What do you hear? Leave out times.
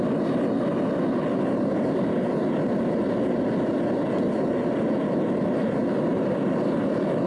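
Homemade propane burner firing into a ceramic-wool-lined furnace: a loud, steady rushing roar of the gas flame that holds even throughout.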